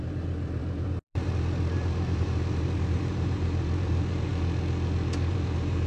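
Steady low hum with an even hiss over it from the stovetop and the simmering pan, broken by a brief dropout about a second in.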